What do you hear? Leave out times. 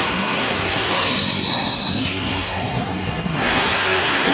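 Steady machine-like background noise with a low hum, as in a busy workshop.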